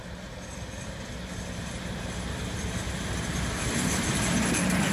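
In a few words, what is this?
freight train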